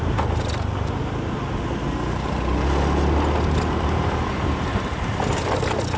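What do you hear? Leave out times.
Motorcycle riding through congested city traffic: steady engine and road noise of the surrounding cars and scooters.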